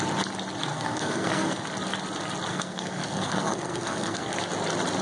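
Thick spinach curry simmering in a pan, bubbling steadily with occasional pops.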